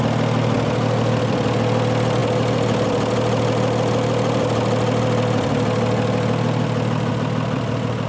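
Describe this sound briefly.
A 1929 Chevrolet truck's 194 cubic inch inline-six ("Stove Bolt 6") engine idling steadily.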